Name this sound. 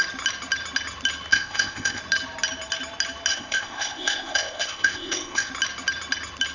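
clapping and pans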